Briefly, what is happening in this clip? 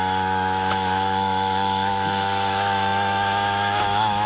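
A 50cc two-stroke pit bike engine running at steady high revs.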